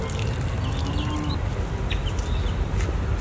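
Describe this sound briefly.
Scattered short bird chirps and calls over a low, steady background rumble.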